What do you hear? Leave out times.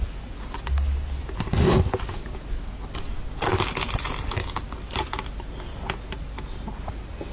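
Durian being handled and eaten close to the microphone: separate crinkling, scraping and tearing sounds.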